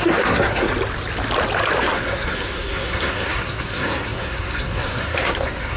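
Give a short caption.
Mallard ducks quacking now and then: a few short, scattered calls.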